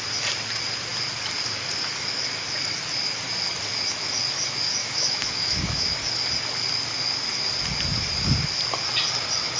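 Crickets chirring steadily in a high, finely pulsing band over a low hum, with two brief low rumbles about five and a half and seven and a half seconds in.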